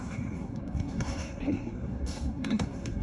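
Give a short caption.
Spoon scraping and tapping against the inside of a mixing bowl as sticky apple pie filling is scooped out: light, irregular clicks and scrapes.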